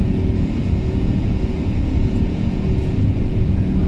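Airbus A380 in its climb after take-off, heard from inside the cabin: the engines and rushing air make a steady low rumble with a steady hum in it.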